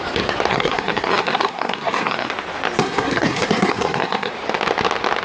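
Fireworks display: firework shells bursting in a dense, continuous run of bangs and crackling, with the loudest reports about two and a half seconds in and twice more within the next second.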